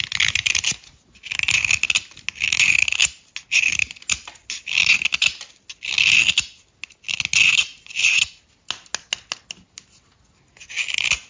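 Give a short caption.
Dry scraping strokes across a chalky white bar, shaving off powdery flakes.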